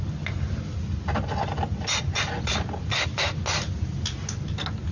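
A child's mouth-made spray noises: about six short, quick 'psst' hisses a couple of seconds in, imitating a perfume spray.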